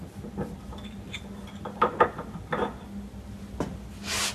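Metal lathe parts being handled: light clicks and knocks as a disc-shaped attachment is worked off the spindle nose of a watchmaker's lathe, then a louder knock near the end as a part is set down on the bench.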